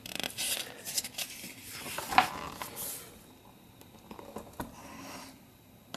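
Pages of a hardcover book being turned: paper rustling and swishing with small crackles, loudest about two seconds in, then a fainter rustle and a couple of light taps near the end.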